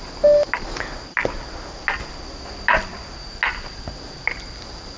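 Footsteps of someone walking at a steady pace on hard ground, a sharp click about every three-quarters of a second, over a faint steady high-pitched tone.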